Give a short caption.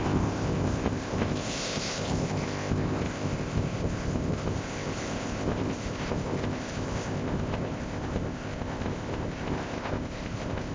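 Wind buffeting the microphone over steady road and engine noise from a vehicle travelling at speed.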